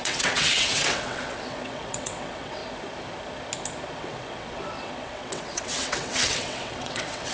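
Computer mouse being clicked and slid on its mouse pad: two bunches of quick clicks and rustles, with a few single clicks between.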